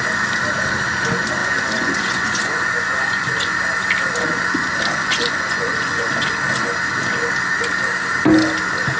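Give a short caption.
Kitchen tap running steadily into a sink while dishes are washed.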